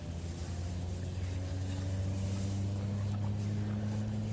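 An engine running steadily, a low even hum, with a few faint clicks and rustles over it.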